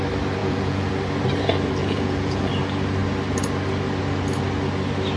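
Steady low background hum with a few faint clicks, about three and a half seconds in and again a second later, as a computer mouse is clicked.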